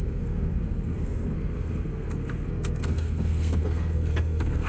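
Cummins turbo-diesel engine of a Dodge Ram 3500 pickup idling, a steady low drone heard from inside the cab that grows slightly stronger about three seconds in, with a few faint clicks.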